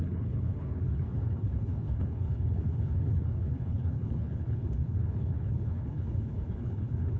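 Steady low drone of a turboprop airliner's engines and rushing airflow, heard inside the cabin on final approach with the landing gear down.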